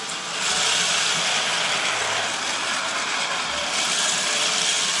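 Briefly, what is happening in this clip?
Plarail toy shinkansen trains running at high speed on plastic track: a steady whir of their small battery motors with the rattle of plastic wheels on the rails.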